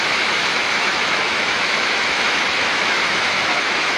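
Steady rush of a creek running high through the canyon below, an even waterfall-like hiss.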